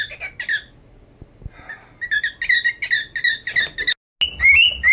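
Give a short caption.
Small pet parrots, a cockatiel and a budgie, chirping in a long run of short, evenly repeated chirps with a short break.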